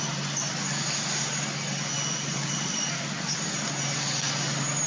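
A steady low mechanical hum, even in level throughout, with faint high-pitched chirps above it.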